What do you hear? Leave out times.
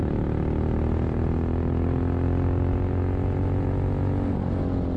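Racing kart engine heard from onboard at full race speed on a dirt oval.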